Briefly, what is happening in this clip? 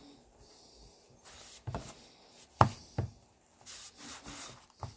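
Cloth wiping and rubbing along a stained wooden pick-axe handle in repeated short strokes.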